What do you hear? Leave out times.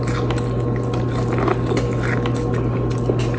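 Close-up biting and chewing of cheese-coated corn on the cob: many small, irregular crunches and clicks as teeth strip the kernels, over a faint steady hum.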